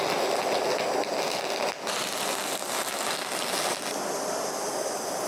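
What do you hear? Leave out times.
Handheld kitchen blowtorch burning with a steady rushing hiss as its flame sears a crust onto a sous vide steak.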